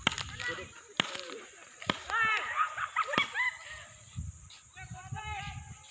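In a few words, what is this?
knocks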